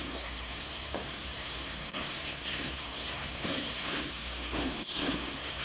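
Onion-tomato masala frying and sizzling steadily in a metal kadai while a metal spatula stirs it. There are a few sharp metal clinks about two seconds in, and a louder one just after five seconds.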